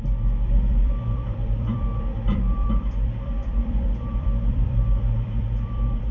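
A backup alarm beeping at an even rhythm, one pitch, from heavy equipment working close by, over the steady low rumble of diesel machinery running.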